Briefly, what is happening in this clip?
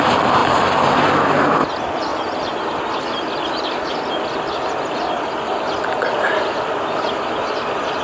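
Container freight train wagons rolling away on the rails: a steady rumble of wheels on track that slowly fades.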